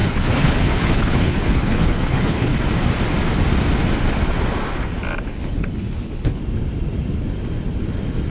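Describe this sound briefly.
Wind rushing over a selfie-stick action camera's microphone during a tandem paraglider flight.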